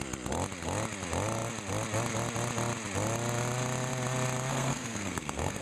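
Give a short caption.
Echo HC-150 hedge trimmer's small two-stroke engine running just after a cold start, revved up and down repeatedly.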